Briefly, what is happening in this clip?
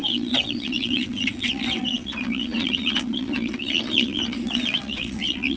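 Several rabbits crunching and chewing grain feed from a metal dish: a run of small irregular clicks.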